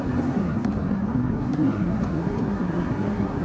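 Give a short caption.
Steady road and engine noise from inside a moving vehicle's cabin, driving at an even speed along an asphalt road.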